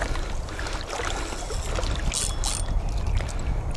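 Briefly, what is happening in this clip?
Steady wind rumble on the microphone over open water.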